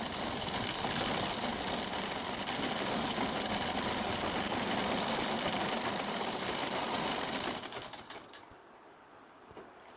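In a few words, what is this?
sewing machine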